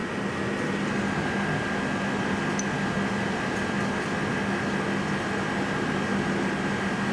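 Steady mechanical hum and rushing noise, even throughout, with a low hum and a faint thin high whine running under it.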